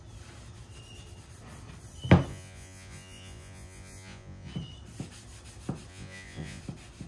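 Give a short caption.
Shop rag rubbing tung oil into a wooden mallet of purpleheart, walnut and maple, with light knocks as the mallet is turned and set down on the plywood bench.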